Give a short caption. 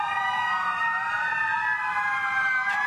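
Several fire truck sirens sounding at once.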